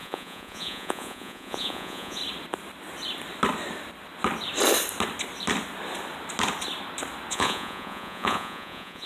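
A basketball being dribbled on a concrete driveway, heard from a distance: a sharp bounce about once a second, starting about three and a half seconds in.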